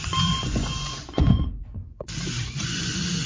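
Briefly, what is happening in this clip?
Lego Technic car's electric motor and gear train running steadily with a low hum as the car drives up a plastic water bottle.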